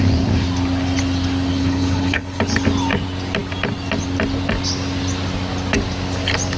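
Outdoor pond-side ambience: scattered short bird chirps and sharp clicks over a steady low hum, the clicks coming thicker about a third of the way in.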